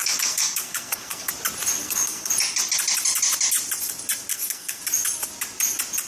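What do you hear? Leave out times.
A pit bull walking on a terrazzo floor with a metal chain leash on its collar.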